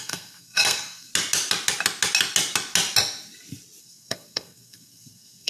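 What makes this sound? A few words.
spoon and bowl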